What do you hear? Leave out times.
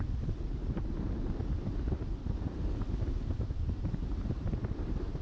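Wind buffeting the microphone in a steady low rumble, over the wash of the sea against a moving ship's bow.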